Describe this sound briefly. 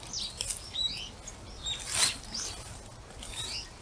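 Grass and weeds being cut by hand close to the ground.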